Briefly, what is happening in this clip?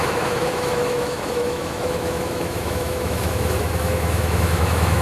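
Water tanker truck's diesel engine running as it drives slowly, with a steady low rumble, a thin steady whine above it, and a hiss of water spraying from its rear spray bar onto the gravel road.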